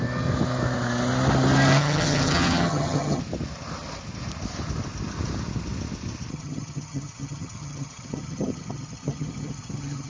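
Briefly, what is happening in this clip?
Toyota FJ Cruiser's 4.0 L V6 engine revving hard on a dirt track, rising and falling in pitch.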